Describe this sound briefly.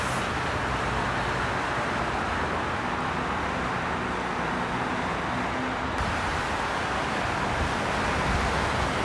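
Steady freeway traffic noise from many cars and trucks passing.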